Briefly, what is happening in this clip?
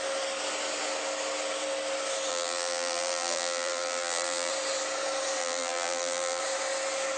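Hand-held hair dryer blowing on hair: a loud steady rush of air with a steady motor whine.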